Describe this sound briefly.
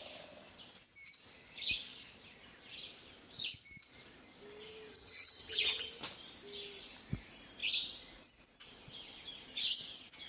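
Geoffroy's spider monkeys calling.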